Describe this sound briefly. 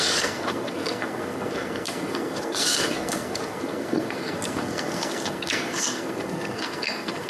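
Close-miked eating sounds: a man chewing and biting meat from a stone pot of sundae gukbap (Korean blood-sausage soup), with many wet clicks and smacks.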